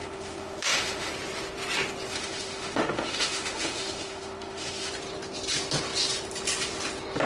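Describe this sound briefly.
Handling noises from unwrapping a new leather bag: scattered sharp clicks and knocks with rustling as the protective wrapping is pulled off its handles, over a faint steady hum.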